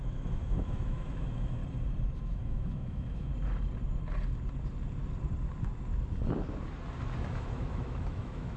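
Four-wheel-drive vehicle rolling slowly along a paved road, heard through an open side window: a steady low rumble of engine and tyres.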